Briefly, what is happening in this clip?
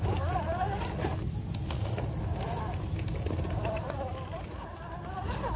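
Electric motor and gears of an RGT EX86100 V2 RC crawler whining as it crawls over wet rocks.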